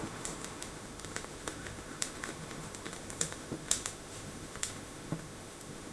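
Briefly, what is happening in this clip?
Small lumps of charcoal in a miniature steel bowl grill crackling as they catch alight, with scattered sharp clicks and ticks.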